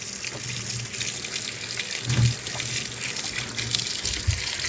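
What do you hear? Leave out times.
2012 LG top-load washing machine filling: water pours in steady streams from the top inlet onto the clothes, splashing with a constant hiss.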